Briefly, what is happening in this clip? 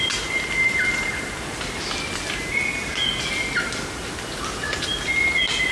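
A group of crimson rosellas singing: clear, drawn-out whistled notes, some stepping down in pitch and overlapping at different pitches, with several sharp short clicks between them.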